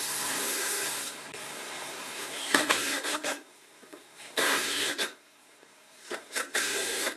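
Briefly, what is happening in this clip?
Small electric power tool working wood, its motor whine running in short segments that start and stop abruptly, the pitch bending now and then under load.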